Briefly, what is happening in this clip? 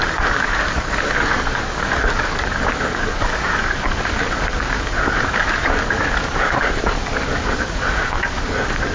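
Knobby off-road tyres of a KMX Cobra recumbent trike rolling over dry leaf litter and dirt: a steady crackling patter with scattered knocks and rattles.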